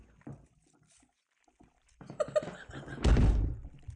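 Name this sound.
laughter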